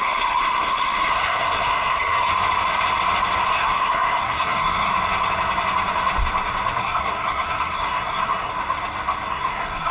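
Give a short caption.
DCC sound decoder in a Heljan OO gauge Class 26 model locomotive playing a Sulzer diesel engine idling through the model's small speaker.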